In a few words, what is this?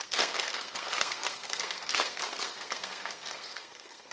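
plastic packaging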